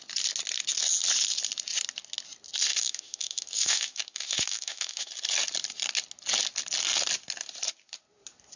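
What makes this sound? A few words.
card pack wrapper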